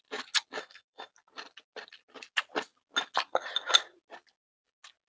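A person chewing a mouthful of food close to the microphone: a string of small, irregular crunches and mouth clicks, thickest about two and a half to three and a half seconds in.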